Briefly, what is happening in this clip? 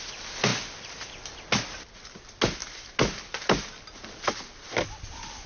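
About seven sharp chopping knocks on wood, spaced unevenly, over a faint outdoor background.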